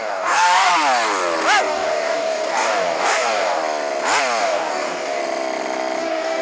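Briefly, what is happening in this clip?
Baja RC buggy's 28.5cc two-stroke engine with a Mielke side-mounted pipe, revved in a quick series of short blips that rise and fall.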